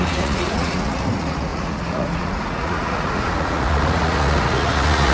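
Steady street traffic noise, a broad hiss with a low rumble of passing vehicles that grows slightly louder near the end.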